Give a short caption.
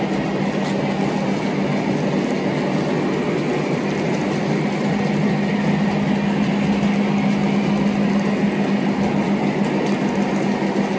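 O-gauge model passenger cars rolling along three-rail track: a steady rumble of wheels on the rails with a low hum under it.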